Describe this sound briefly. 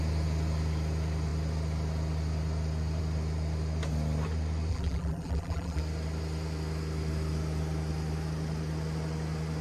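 Mini skid steer's engine running steadily.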